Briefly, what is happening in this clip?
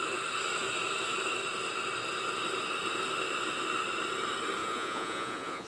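Innokin Coolfire 4 Plus vape with a top-airflow tank being drawn on.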